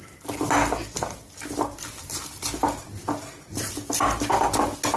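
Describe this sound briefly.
A hand squishing and slapping a wet semolina dough in a glass bowl in quick, irregular strokes, with light knocks against the bowl.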